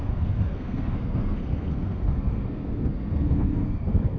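Airflow buffeting the camera microphone during a paraglider flight: a steady low rumble of wind noise.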